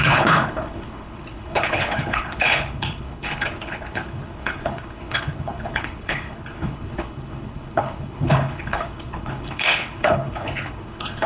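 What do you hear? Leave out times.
Irregular metallic clicks and taps of hand tools and small parts worked inside the open crankcase of a 6.5 hp Honda-clone engine.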